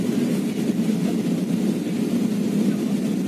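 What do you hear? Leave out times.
Steady cabin roar of an Airbus A320 in flight, engine and airflow noise heard from a window seat inside the cabin.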